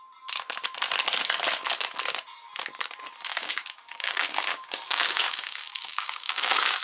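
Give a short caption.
Foil-lined plastic snack wrapper being crinkled and torn open by hand.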